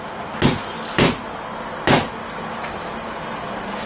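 Three hammer blows driving a nail into a wall, evenly spaced over about a second and a half, with the nail going in easily.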